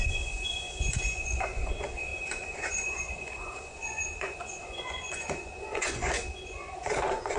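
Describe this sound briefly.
Light clicks, taps and scrapes as a plastic mat on a length of PVC pipe is slid and seated into the top of a metal highbanker sluice box.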